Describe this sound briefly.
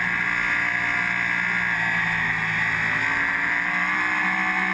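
Sport motorcycle engine running hard on a race track, heard from a camera mounted on the bike. Its pitch climbs and falls again and again, with sudden steps as gears change, over a steady rush of wind.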